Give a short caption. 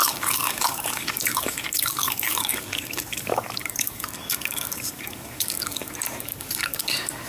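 Close-miked eating: wet chewing and lip smacking on sauce-covered lobster and king crab meat, with many small sticky clicks and squelches of the thick seafood sauce.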